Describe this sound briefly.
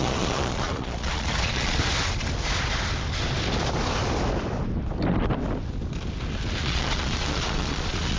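Wind buffeting an action camera's microphone on a skier moving downhill, a loud steady rumble, with Head skis hissing and scraping over hard, chopped-up snow.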